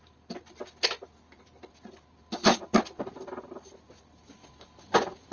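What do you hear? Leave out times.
Irregular clicks, knocks and clatter of hand tools and metal electric-motor parts being picked up, handled and set down on a metal-topped workbench, sometimes in quick runs.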